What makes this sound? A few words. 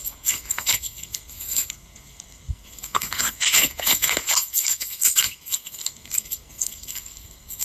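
slime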